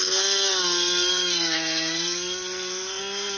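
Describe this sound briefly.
Two-stroke chainsaw revved to full throttle and cutting into a standing tree trunk, its engine pitch wavering and sagging under load while it cuts the face notch.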